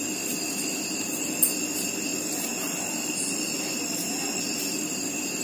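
Insects trilling steadily at several high pitches, with a single sharp click about one and a half seconds in.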